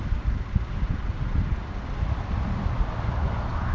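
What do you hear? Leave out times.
Wind buffeting the camera microphone on an open beach, a heavy low noise with no distinct events.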